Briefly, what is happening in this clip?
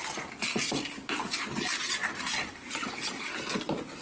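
Metal spoon stirring a wet paste in a small stainless steel bowl: irregular clinks and scrapes of the spoon against the bowl, over and over.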